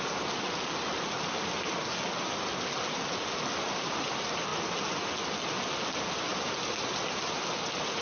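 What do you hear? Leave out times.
Steady, even rain-like hiss that does not change at all over the whole stretch.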